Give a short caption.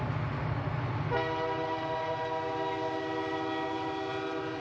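Multi-chime air horn of a diesel freight locomotive sounding two long blasts, a chord of several notes.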